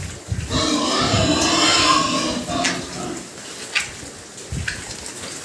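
A piglet squeals for about two seconds, starting just under a second in, over the low grunting of a pen of piglets.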